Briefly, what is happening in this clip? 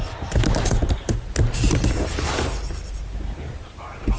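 Computer keyboard typing.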